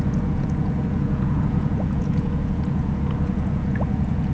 Notre-Dame-de-Bliquetuit, France - Boat
A boat is passing by on the Seine river, it's an industrial boat, the Duncan.